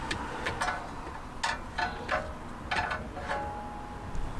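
Small metal parts clicking and clinking, about eight light knocks over a few seconds, some with a short metallic ring: a castle nut and cotter pin being handled for fitting to the tie rod end.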